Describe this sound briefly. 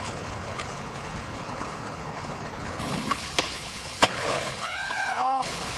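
Skateboard wheels rolling on rough asphalt with a steady grinding noise.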